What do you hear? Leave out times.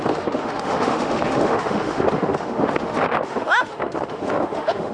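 Tow vehicle jolting across rough grass: continuous rattling and knocking, with voices over it.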